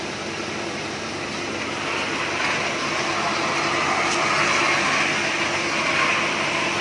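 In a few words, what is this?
rice mill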